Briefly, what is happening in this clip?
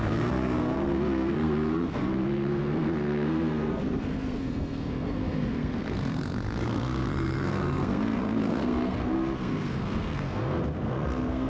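Dirt bike engine heard close up from the riding bike, revving up and dropping back again and again as it accelerates and shifts around a motocross track.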